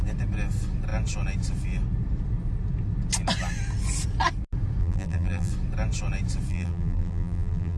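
Steady low rumble of a car heard from inside the cabin, with short snatches of voices over it. The sound cuts out for an instant a little past halfway.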